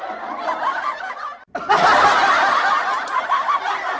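Human laughter, snickering and chuckling. It breaks off briefly to near silence a little under two seconds in, then comes back louder.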